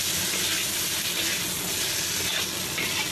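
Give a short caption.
Stir-frying shrimp, squid and siomay in an oiled wok: a steady sizzle of hot oil.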